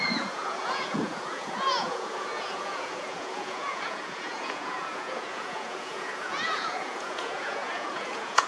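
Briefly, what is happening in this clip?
Indistinct voices of players calling across a cricket field over a steady outdoor background.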